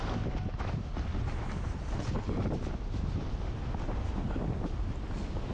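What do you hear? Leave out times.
Wind buffeting the microphone of a skier moving downhill, mixed with the hiss of skis running through powder snow.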